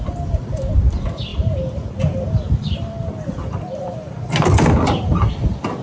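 A dove cooing over and over, with small birds chirping, under soft handling noises of tools. About four seconds in there is one loud, short clatter of hardware or a tool being handled on the pickup's tailgate.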